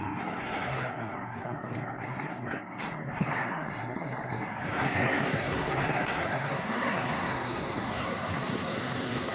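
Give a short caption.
Steady outdoor vehicle noise with a truck engine running.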